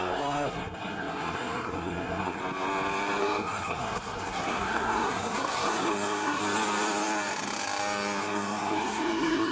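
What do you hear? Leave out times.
Racing Piaggio Ape three-wheeler engine revving hard up the hill climb, its pitch climbing and dropping again and again as it shifts through the gears.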